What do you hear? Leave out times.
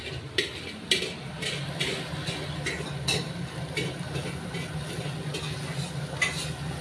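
Tomato sauce frying in a nonstick pan as it is stirred.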